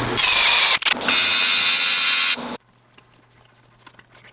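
Metal lathe running and cutting a small metal fitting: a loud, high-pitched machining noise over the motor hum, briefly interrupted about a second in and stopping suddenly a little under three seconds in. After that come a faint hum and a few light clicks, as a tap is worked by hand in a vise.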